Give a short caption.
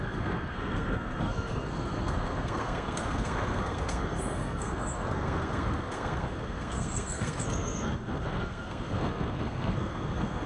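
Wind buffeting the microphone of a camera on a mountain bike and the rumble and rattle of tyres on a dirt singletrack, riding fast downhill.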